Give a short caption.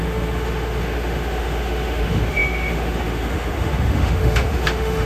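Mini excavator's diesel engine running steadily as the machine travels and works its arm.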